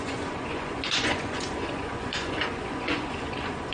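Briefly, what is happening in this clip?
Close-up chewing and wet lip smacks from someone eating a boneless chicken wing dipped in ranch, heard as irregular short smacks and clicks.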